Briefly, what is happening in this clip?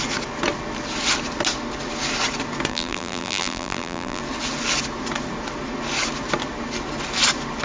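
1983 Topps baseball cards being flipped through by hand, one card at a time, each card flicking and sliding off the stack. This gives irregular light clicks.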